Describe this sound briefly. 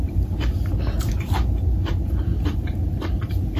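Crisp green apple slices being chewed: a quick, irregular run of small crunching clicks over a low steady hum.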